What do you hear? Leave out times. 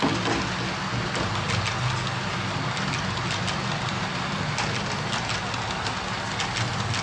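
Model train rolling along the track: a steady hum and rumble, with light irregular clicks of the wheels passing over rail joints.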